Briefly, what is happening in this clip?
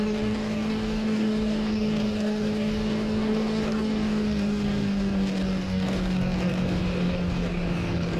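Inline-four engine of a 2008 Honda CBR1000RR sport bike under way, with steady wind noise.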